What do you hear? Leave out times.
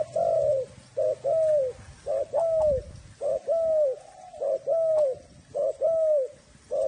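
Spotted dove cooing.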